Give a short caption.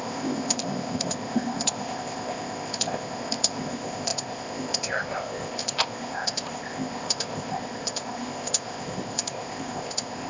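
Computer mouse button clicking.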